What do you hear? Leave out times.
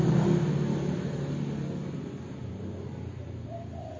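Background road traffic.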